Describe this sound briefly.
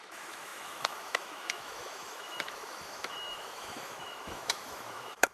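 Wood being chopped by hand.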